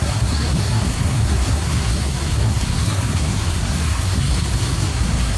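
Steady hiss of falling rain over a low rumble, with several short, high chirps from a bird scattered through it.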